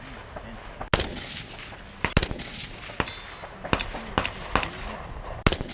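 Rifle shots fired from the barricade, three loud sharp cracks spaced about a second and then about three seconds apart, with several fainter cracks in between.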